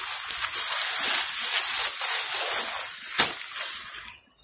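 Paper food wrapper rustling and crinkling as it is handled, with one sharp click about three and a half seconds in. The rustling stops shortly before the end.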